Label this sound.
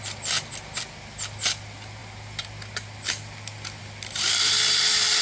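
cordless ratchet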